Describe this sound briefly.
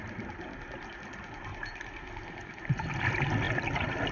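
Scuba diver breathing through a regulator underwater.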